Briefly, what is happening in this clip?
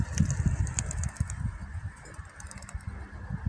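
Wings of a large flock of released racing pigeons clattering and whirring, fading away as the flock flies off.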